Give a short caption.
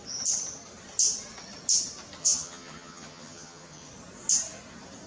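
White-barred piculet calling.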